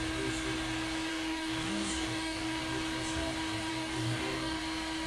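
Electric heat gun blowing steadily, an even rushing whir with a constant hum, as it heats freshly printed plastisol ink on a t-shirt to dry and cure it.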